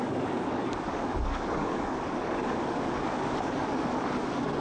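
Motorboat engines running as boats pass through an ocean inlet, heard under wind buffeting the microphone, with a louder gust thump about one and a half seconds in.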